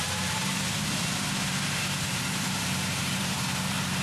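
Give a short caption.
Deutz tractor's diesel engine running steadily under load while driving its front and side mowers through tall grass, growing louder as it comes closer.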